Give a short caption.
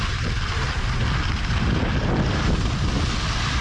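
Wind buffeting a ski camera's microphone at about 38 km/h, a steady low rumble, with the hiss of skis running over packed snow.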